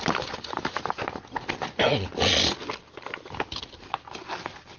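Fabric tackle hip pack being handled and rummaged through: irregular rustling, rubbing and small clicks of the cloth and its fittings, with two louder scrapes about two seconds in.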